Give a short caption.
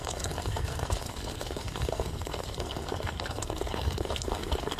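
Water poured in a thin stream from a kettle into a metal bowl: a faint, steady trickling splash.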